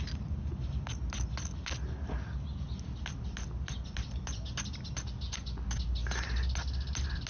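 Small hammer tapping a crumbly red dig-kit volcano block, chipping it away to reach the crystal inside. Light, sharp taps come a few each second, unevenly spaced.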